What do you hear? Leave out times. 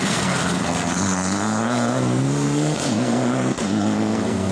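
Rally cars, among them a Mitsubishi Lancer Evolution X and older BMW 3 Series, passing one after another at stage speed. Each engine's pitch climbs and drops repeatedly as the car accelerates, lifts and changes gear.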